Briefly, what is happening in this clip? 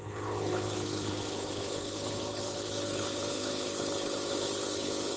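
Tractor engine running steadily, heard from inside the cab while pulling a slurry tanker.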